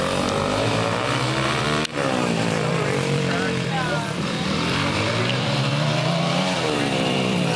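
Two dirt bike engines revving up and down as the bikes ride around a dirt track, their pitch rising and falling with throttle and gear changes. There is a sharp click a little over one and a half seconds in.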